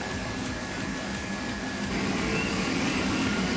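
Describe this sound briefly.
Boeing 757-300's jet engines heard from inside the cabin, running with a steady low rumble and whine as the plane lines up on the runway.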